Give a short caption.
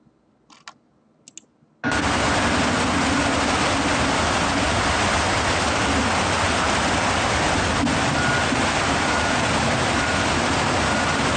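Fast floodwater rushing in a flooded creek, a loud, steady, even roar.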